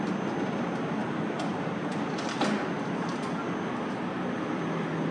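Steady mechanical running noise in a truck shop, with a few light clicks and a sharper knock about two and a half seconds in.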